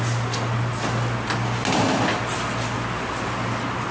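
A single sharp thunk of a car latch about two seconds in, with a couple of light clicks before it, over a steady low hum.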